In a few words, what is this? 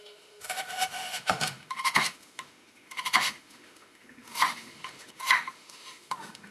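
knife chopping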